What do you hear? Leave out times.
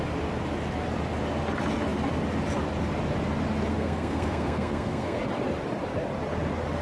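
Stone-coated roof tile coating line running with a steady machine hum.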